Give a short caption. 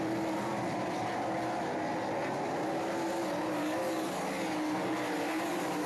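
A field of 700-horsepower winged dirt-track sprint cars racing, their V8 engines running together as one steady, loud, overlapping engine noise whose pitches waver up and down as the cars go around the track.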